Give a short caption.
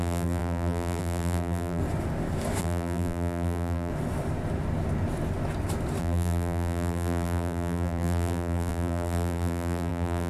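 Disposable isolation gown rustling and crinkling in scattered bursts as it is pulled off and gathered up together with the gloves, over a steady low hum.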